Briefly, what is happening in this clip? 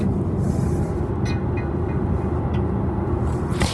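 Steady low rumble of a moving vehicle heard from inside its cabin, with a few faint clicks and rattles.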